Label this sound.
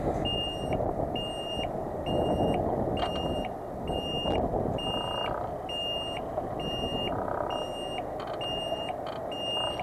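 reversing alarm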